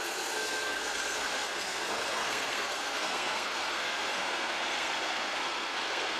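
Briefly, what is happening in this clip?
An empty freight train of hopper wagons behind a class 233 diesel locomotive passes.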